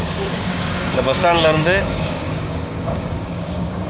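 Steady low hum of a car's engine and road noise heard inside the cabin of a moving car, with a brief voice in the middle.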